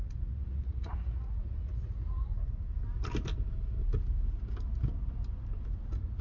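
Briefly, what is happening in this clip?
Scattered metallic clicks and knocks as the lug hardware and screws of a main circuit breaker are handled and fitted.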